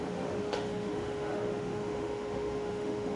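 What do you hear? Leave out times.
Router in a router table running steadily at speed with its dust extraction, not yet cutting wood: a constant machine hum with one strong held tone.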